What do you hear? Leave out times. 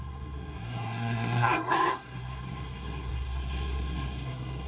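Semi trucks' diesel engines running as they pull away.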